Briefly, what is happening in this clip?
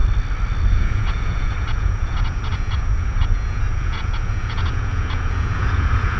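Wind buffeting the microphone of a camera on a flying paraglider.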